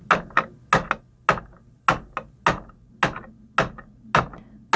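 Littlest Pet Shop plastic dog figurine tapped again and again on a wooden ledge as it is hopped along, a steady run of sharp taps about two a second, some followed by a lighter one.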